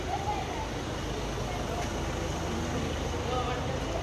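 Street noise: several people talking at once over a steady low rumble of vehicle engines.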